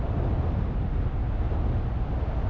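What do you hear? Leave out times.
Steady road noise of a car being driven: tyre and engine rumble, heaviest in the low end.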